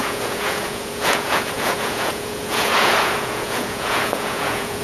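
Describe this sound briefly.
Fingertips scratching and rubbing on carpet close to the microphone, in several short irregular scratchy bursts.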